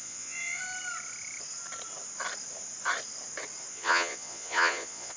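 A steel spoon stirring a thick, hot milk-and-cornflour mixture in a heavy kadai, scraping the pan in about five short strokes in the second half. Crickets chirr steadily and high throughout, and a short call is heard about half a second in.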